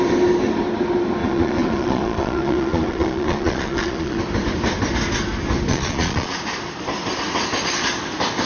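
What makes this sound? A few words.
freight train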